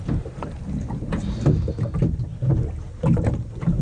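Wind buffeting the microphone over water sloshing against a small boat's hull, a low gusty rumble.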